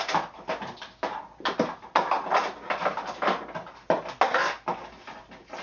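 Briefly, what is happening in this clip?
Rummaging: a quick, irregular run of clicks, knocks and rustles as hard objects are moved and knocked about while a meter is dug out.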